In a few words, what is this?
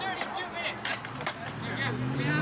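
skateboard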